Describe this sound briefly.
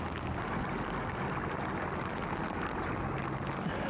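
Steady rushing noise of water in a flood, with a low steady hum underneath through much of it.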